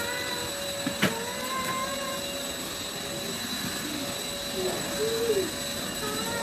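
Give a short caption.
Cordless stick vacuum cleaner running as it is pushed over a hard floor.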